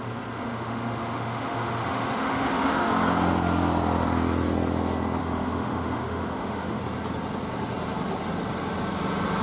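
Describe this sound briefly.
Highway traffic: buses and three-wheeled auto-rickshaws driving past one after another, the engine sound swelling and fading in three waves, with horn toots.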